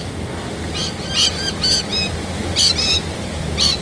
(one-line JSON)
{"title": "Rocky Cove, near Wagyl Cave, North Fremantle - Riverside outside Wagyl Cave, Rocky Cove, North Fremantle.", "date": "2017-10-23 13:30:00", "description": "I was sitting on the river bank, near a culturally significant cave in North Fremantle. The cove is called Rocky Cove, and the cave is Wagyl Cave (Rainbow serpent). A cormorant surfaced next to me, then took off and flew away, and three Australian Ravens flew up and perched above me, talking to themselves.", "latitude": "-32.03", "longitude": "115.76", "altitude": "5", "timezone": "Australia/Perth"}